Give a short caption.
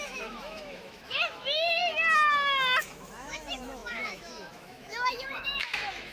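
Children shouting and squealing excitedly while fireworks go off.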